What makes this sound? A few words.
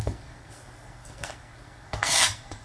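plastic wrap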